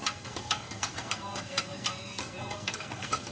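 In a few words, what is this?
spatula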